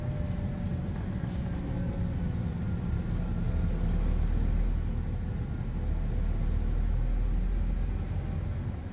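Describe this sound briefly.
Scania K280UB bus's five-cylinder diesel engine and ZF automatic gearbox under way, heard from inside the passenger saloon: a low engine rumble that swells and eases several times as the bus speeds up and changes gear, with a faint gear whine gliding up and down in pitch.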